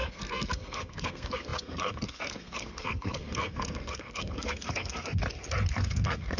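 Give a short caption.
A bully-breed dog panting with rapid, repeated breaths while walking on a lead.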